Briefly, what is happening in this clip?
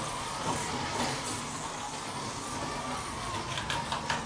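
Whine of a 1/32 slot car race truck's small electric motor running on the track.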